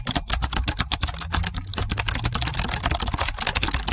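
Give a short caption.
Computer keyboard typing.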